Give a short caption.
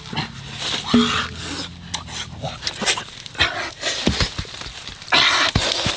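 A round stone knocking wooden stakes into the ground.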